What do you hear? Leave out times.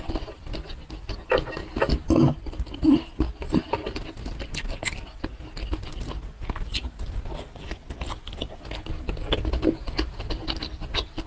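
Mouth sounds of eating by hand: wet chewing and lip smacking of rice, chilli chicken and salted fish, with small squelches and clicks of fingers working the food. The sounds come irregularly.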